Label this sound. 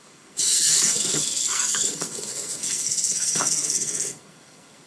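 servo motor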